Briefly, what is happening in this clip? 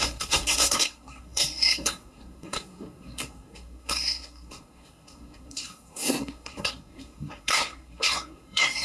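A metal spoon clinks and scrapes against porcelain bowls in many short, sharp clicks.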